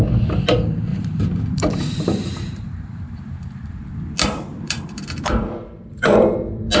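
Water-pump pliers clicking and scraping on a sheared brass fuel fitting in a steel fuel tank as they grip it and try to turn it out: a scattered series of sharp metal clicks.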